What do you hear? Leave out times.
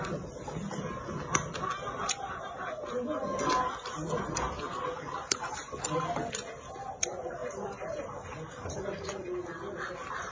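Close chewing and lip-smacking with sharp wet clicks while eating roast chicken, over clucking poultry calls.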